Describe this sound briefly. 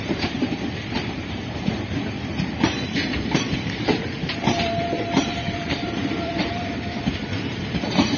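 Indian Railways express passenger coaches rolling past on the adjacent track.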